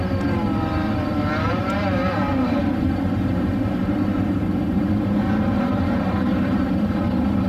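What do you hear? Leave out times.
Off-road race truck engines revving and accelerating hard around a dirt course, the pitch rising and falling with each shift and throttle change.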